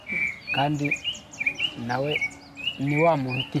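A man speaking in short phrases, with many short, high chirps of small birds repeating in the background throughout.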